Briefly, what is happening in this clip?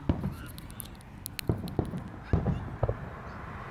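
Aerial firework shells bursting: an irregular run of sharp bangs and pops.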